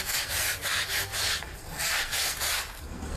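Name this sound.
scrubbing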